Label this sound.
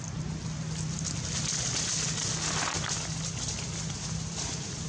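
leaves rustling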